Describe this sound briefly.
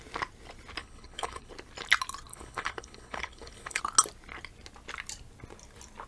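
Close-miked chewing and crunching of chocolate-covered potato chips.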